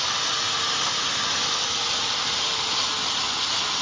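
A steady, even hiss of noise that does not change, strongest in the high register.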